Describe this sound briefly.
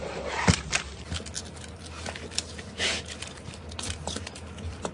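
Plastic packaging and photocard sleeves being handled: crinkling and rustling plastic with many sharp taps and clicks of cards.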